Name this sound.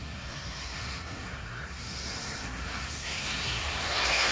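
RC car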